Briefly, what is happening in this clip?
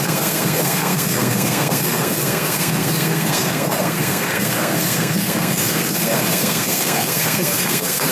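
1913 New Huber steam traction engine under steam, giving off a steady hiss of steam with a faint high steady tone and a faint regular beat.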